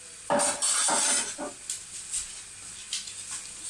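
Kitchenware clattering: dishes or utensils knocking together for just under a second, starting about half a second in, followed by a few lighter knocks.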